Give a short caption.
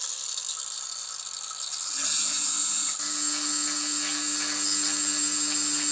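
A few clicks and a short scrape of metal handling.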